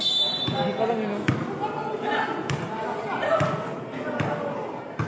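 A basketball being dribbled on a concrete court, bouncing about once a second, with voices of onlookers around it.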